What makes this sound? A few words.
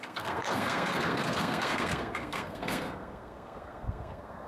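livestock chute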